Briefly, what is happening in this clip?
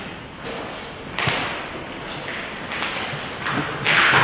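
Footsteps going down a stairwell and along a hard-floored corridor, with scattered knocks and thuds.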